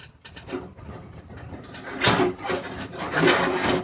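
Shuffling and rubbing handling noises, loudest in the second half, with a short steady squeak near the end, made by someone reaching out of view to fetch an object.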